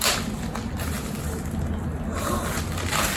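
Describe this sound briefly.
Crinkling and rustling of a small plastic bag of toy building bricks being handled and opened.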